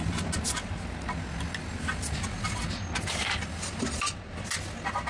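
Steady low background hum, with a handful of short sharp clicks and taps in the second half as tools and the granite strip are handled on the stone floor.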